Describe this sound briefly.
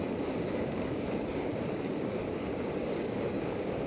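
Steady rush of wind noise over a handlebar-mounted camera's microphone as a road bike descends at speed.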